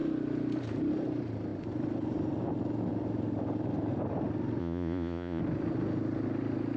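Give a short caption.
Farm motorbike engine running steadily at low speed, its pitch wavering a little as the throttle changes.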